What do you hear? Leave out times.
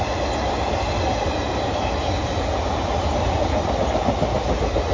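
A long rake of converted ICF auto-carrier (NMG) coaches passing at speed: a steady rush and rumble of wheels on rail with clatter over the joints.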